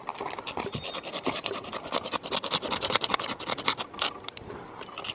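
Dry paper towel, leaves and small twigs crinkling and rustling as fingers work them into a tinder nest: dense, irregular crackles.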